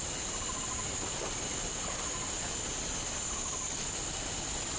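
Steady high-pitched drone of insects.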